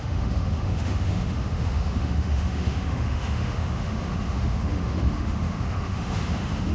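Steady low rumble of an idling engine at a boat ramp, with wind buffeting the microphone.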